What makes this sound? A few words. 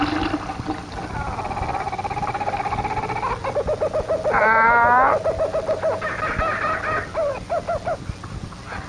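animal calls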